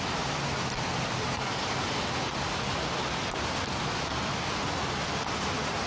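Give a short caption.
Steady rush of surf and wind at the beach.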